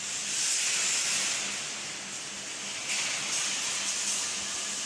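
Electric overhead crane working while it lifts a bundle of steel bars: a steady loud hiss of machinery with a low hum pulsing about three times a second.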